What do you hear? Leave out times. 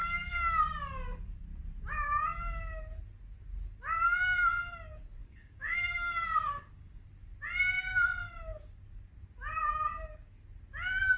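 Female Persian cat in heat calling.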